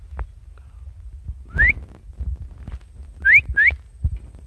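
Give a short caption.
Three short, loud whistles, each rising in pitch.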